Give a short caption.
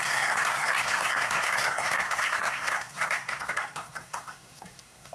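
Audience applauding.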